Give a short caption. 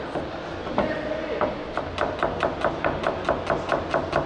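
Chef's knife chopping a small red onion on a plastic cutting board: a few separate knocks of the blade on the board.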